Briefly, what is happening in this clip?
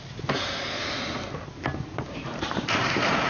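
A person clearing shaving cream from his face: short hissing, breathy and rubbing noises.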